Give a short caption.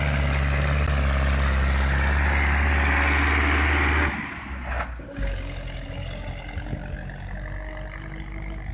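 Tractor diesel engines running steadily.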